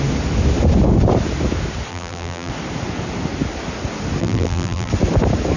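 Gusty wind blowing across a phone microphone, with a strong buffeting gust about a second in and shorter ones near the end, over a steady rush of wind.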